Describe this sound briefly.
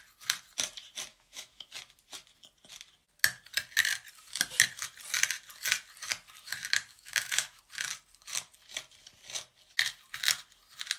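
Close-up crunching of a dry lump of edible earth (chalk and clay) being bitten and chewed: runs of sharp, crisp crunches and crackles, a few bites at a time with short pauses between.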